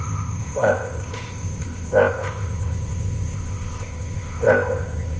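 A dog barking faintly three times, short single barks spaced a second or two apart, over a steady low hum.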